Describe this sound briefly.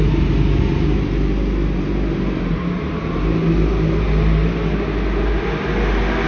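Sportbikes at high revs passing along a race circuit's straight.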